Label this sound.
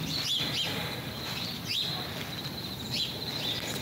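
bird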